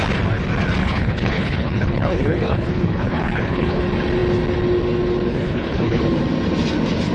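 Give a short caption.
Covered hopper cars of a freight train being shoved slowly past, steel wheels rolling and clattering on the rails, with heavy wind noise on the microphone.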